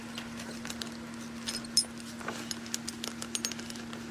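A machine engine running steadily at one even pitch, with scattered light metallic clicks and clinks, one sharper click about two seconds in.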